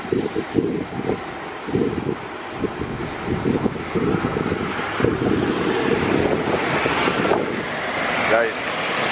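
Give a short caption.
Wind buffeting the camera's microphone: a low rushing noise that swells and drops in uneven gusts.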